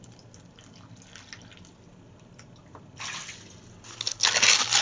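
Water being poured: a short splash about three seconds in, then a longer, louder pour near the end, after a quiet stretch with faint small clicks.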